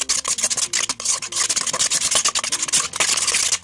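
A spoon scraping and stirring against a stainless steel mixing bowl, mixing dye into white glue, in quick rasping strokes that pause briefly near the end.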